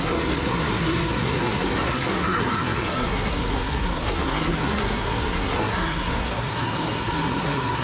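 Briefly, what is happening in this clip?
Backhoe loader's diesel engine running steadily.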